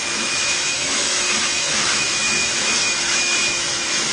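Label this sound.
vacuum cleaner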